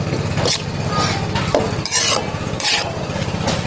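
Metal ladle scraping and clinking against an aluminium wok as leafy greens and egg are stirred, several strokes over a light frying sizzle.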